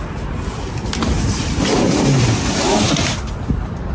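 Large cardboard speaker carton being slid across a van's cargo floor, a rising scraping rush ending in a sharp knock about three seconds in.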